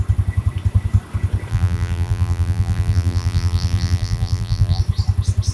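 Yamaha Jupiter Z's 110 cc single-cylinder four-stroke engine idling with a steady, even beat while it warms up after new clutch plates were fitted; the clutch area now sounds fine ('area kopling aman').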